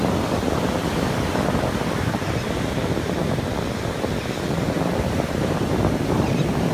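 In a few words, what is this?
ocean surf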